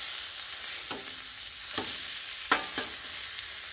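Tri-tip steaks searing on a hot Blackstone flat-top griddle: a steady sizzling hiss, with about five sharp metal clicks of the spatula and scraper against the griddle, the loudest near the end.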